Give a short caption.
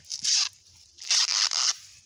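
Green husks being torn and stripped by hand from a fresh ear of maize: several rustling rips.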